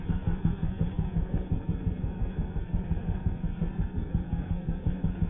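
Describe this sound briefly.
Cub Cadet 3X three-stage snow blower's engine running steadily under load while its augers and impeller throw snow out of the chute, growing louder as the machine comes closer.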